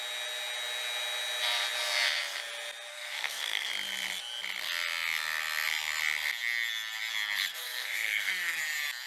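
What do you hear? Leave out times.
Rotary tool running a small abrasive cutoff wheel into a stainless steel washer. It gives a high whine whose pitch wavers and dips as the wheel bites into the metal.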